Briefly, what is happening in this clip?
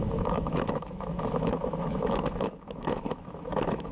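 Wind and road rumble on a bicycle-mounted action camera's microphone while riding, with frequent small knocks and rattles throughout.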